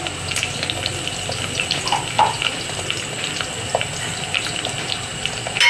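Sliced onions sizzling in hot tempering oil with mustard seeds and curry leaves in an aluminium pan, with a steady hiss and scattered small crackles. Near the end a sharp metallic clink rings out briefly.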